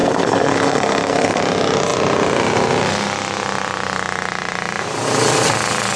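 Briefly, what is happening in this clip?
Vintage racing motorcycle engines revving as bikes ride past one after another, the pitch rising and falling.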